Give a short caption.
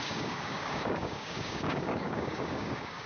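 WDP4D diesel locomotive's multi-tone horn sounding in two long blasts.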